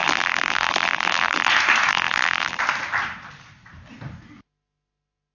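Audience applause, many hands clapping, dying away about three seconds in and cutting off to dead silence shortly after.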